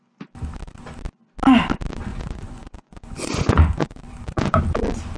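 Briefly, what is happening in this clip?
A woman coughing and clearing her throat several times in short, loud bursts, with knocks and shuffling between them.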